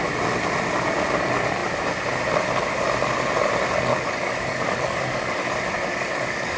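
Terra Kafe TK-01 super-automatic espresso machine's milk frothing system running, foaming milk-system cleaner into the cup: a steady hum with hiss that cuts off suddenly near the end as the cup fills.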